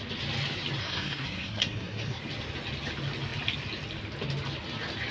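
Beef bhuna masala frying in oil in a kadai: a steady sizzle, with a few light scrapes and clicks of a plastic spatula stirring the meat.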